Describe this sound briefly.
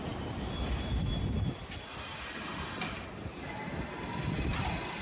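New York City subway train running through the station: a heavy wheel-and-track rumble with thin, high-pitched wheel squeal.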